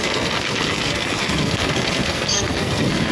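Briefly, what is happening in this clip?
Orro Terra C gravel bike ridden over a rough grassy footpath, heard from its handlebars: steady tyre rumble with a dense rattle and clatter as the bike jolts over the uneven ground.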